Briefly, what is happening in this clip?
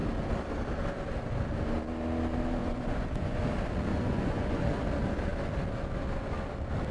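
Motorcycle engine running steadily while riding on the road, with heavy wind rumble on the microphone.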